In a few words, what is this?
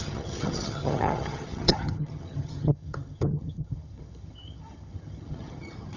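microphone handling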